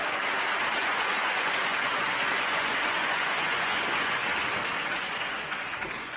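Applause from many people in a theatre, a dense steady clatter of clapping hands that dies away over the last two seconds.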